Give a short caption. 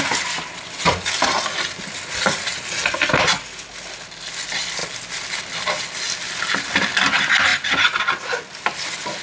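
A knife cutting up a whole raw chicken on a plastic cutting board: irregular sharp knocks of the blade on the board, between stretches of quieter slicing and wet handling of the meat.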